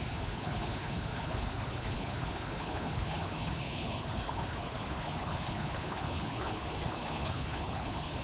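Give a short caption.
Heavy diesel truck engine idling steadily, a low hum that swells slightly now and then.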